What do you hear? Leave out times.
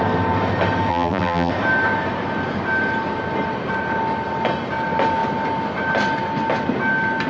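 Passenger coaches rolling past at low speed as the train pulls away, wheels knocking and clicking irregularly over rail joints. A steady high-pitched ringing tone runs over the rumble.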